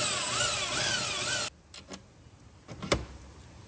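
Skil drill with a countersink bit cutting into an aluminum rail to enlarge a countersink, its whine wavering up and down as the bit cuts, stopping after about a second and a half. A single sharp click follows about three seconds in.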